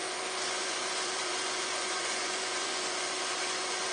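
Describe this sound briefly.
Electric power scraper running steadily, its blade reciprocating rapidly against the top of a lathe compound slide to rough-scrape the high spots left by the blue print. A steady whirring with several fixed tones, even throughout.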